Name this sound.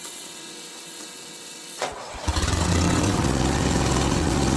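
mower engine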